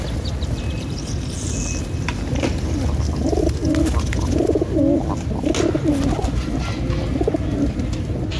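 A flock of racing pigeons cooing, with several wavering coos overlapping from about two seconds in, and a few sharp clicks scattered among them.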